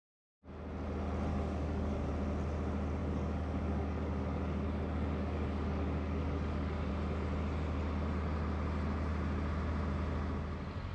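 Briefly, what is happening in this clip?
Diesel engines running steadily at close range: a John Deere tractor idling while a New Holland skid steer loader works, loading feed into a wagon.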